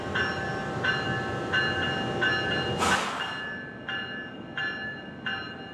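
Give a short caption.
NJ Transit electric train, an ALP-46 locomotive hauling multilevel double-deck coaches, rolling past a platform.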